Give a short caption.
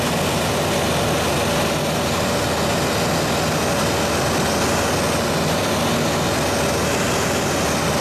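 Steady cabin noise of a light aircraft in flight: engine drone and rushing air with one constant tone over it.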